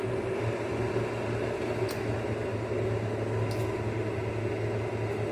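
Steady low mechanical hum with an even hiss, the running of a household appliance such as a fan or air conditioner, with two faint clicks about one and a half and three and a half seconds in.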